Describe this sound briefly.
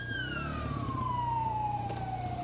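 Ambulance siren wailing.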